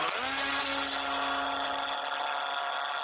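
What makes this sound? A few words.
RC plane motor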